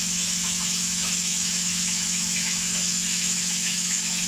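Galunggong (round scad) frying in hot oil in a pan: a steady sizzle, with a low steady hum underneath.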